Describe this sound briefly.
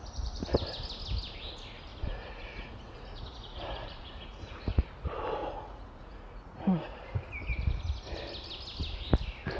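Birds singing and calling, with repeated fast trills and chirps coming and going, over the irregular low thumps of footsteps on a rocky trail.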